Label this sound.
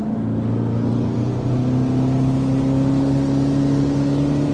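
outboard motor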